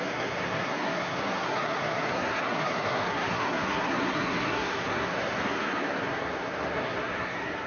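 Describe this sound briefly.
Passing vehicles rumbling by.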